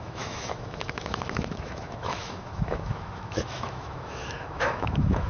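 Footsteps crunching in snow: short crunches about a second apart, with a quick run of crackles about a second in and a low thump near the end.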